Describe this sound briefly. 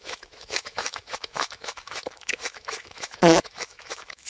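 A groundhog chewing crunchy food: a rapid, irregular run of small crunches.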